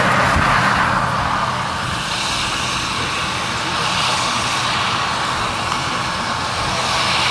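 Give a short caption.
John Deere 7530 tractor's six-cylinder diesel engine running steadily under load as it drives across the field pulling a fertiliser spreader.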